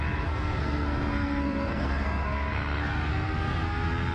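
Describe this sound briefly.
2020 Kawasaki Ninja 400's parallel-twin engine running through a string of bends, its revs repeatedly climbing on the throttle and winding down under engine braking. A steady low wind rumble runs underneath.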